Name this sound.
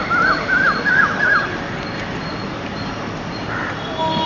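bird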